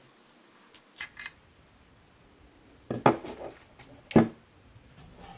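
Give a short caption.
Light clicks and metallic clinks of a thin sheet-metal laptop hard-drive mounting rail being handled.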